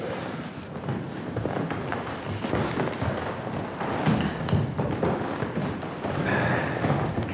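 Footsteps and shuffling of several people walking across a wooden floor: a scatter of faint, uneven taps and thuds.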